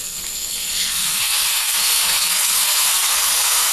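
Dosa batter sizzling on a hot oiled tawa as it is ladled on and spread. The sizzle grows a little louder about a second in and then holds steady.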